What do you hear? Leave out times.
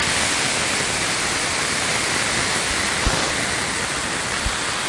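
Cassini's Radio and Plasma Wave Science (RPWS) instrument data from its dive through the gap between Saturn and the D ring, played back as sound. A steady hiss is broken by a handful of short sparse clicks, the sign of tiny dust particles striking the spacecraft, with no rise in the impact rate at the ring-plane crossing.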